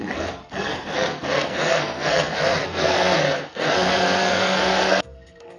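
A hand-blender motor driving a mini food-processor chopper bowl, pulsed in about seven short bursts, then run steadily for about a second and a half before cutting off suddenly. The blades are working an egg into crumbly shortcrust pastry of flour and butter.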